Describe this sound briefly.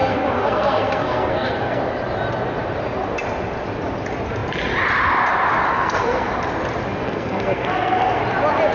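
Foil fencing action.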